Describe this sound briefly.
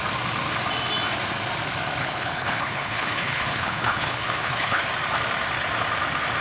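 Steady background noise: an even rush that holds level throughout, with no distinct knocks, barks or voices.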